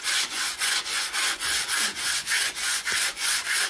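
Sandpaper held in the hand, rubbed back and forth over Huon pine hull planking in quick, even strokes, about three a second, knocking down plugs that stand proud of the surface.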